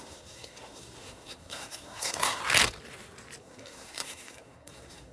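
Green sweetcorn husk leaves crackling and rustling as an ear of corn is handled, with one louder tearing rip about two seconds in.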